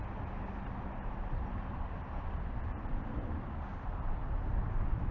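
Steady outdoor background noise: a low rumble with a hiss over it and no distinct events.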